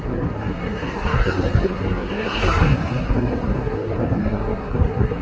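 Wind buffeting the microphone of a camera on a moving bike, over the steady rumble of motorcycle traffic.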